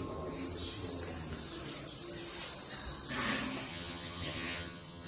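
Evening insect chorus: a high-pitched trill pulsing about twice a second.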